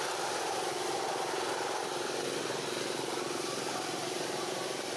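A steady hiss with a low, engine-like drone under it, slightly louder for the first two seconds.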